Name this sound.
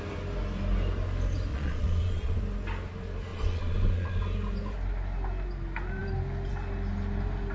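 excavator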